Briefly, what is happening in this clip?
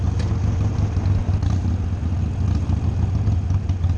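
Motorcycle engine running under way.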